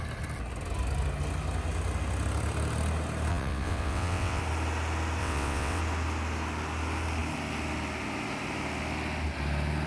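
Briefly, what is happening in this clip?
Powertrac tractor's diesel engine running hard, its pitch rising and falling as it revs. It is straining to drag a Hydra crane that is stuck in mud, with its rear wheels spinning.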